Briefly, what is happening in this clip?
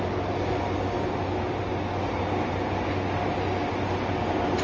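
Cabin sound of a Fukuoka City Subway 1000N series car running between stations.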